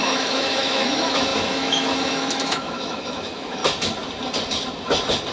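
Hankai Tramway streetcar running, heard from inside the car: a steady hum and rolling noise that drops off about halfway through, after which the tram rolls on with several sharp knocks from the wheels on the track.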